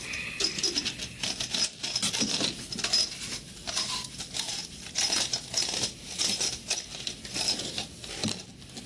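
Close-up rustling and crinkling with many small clicks and clatters, as plastic packaging and small objects are handled on a desk near a body-worn camera's microphone.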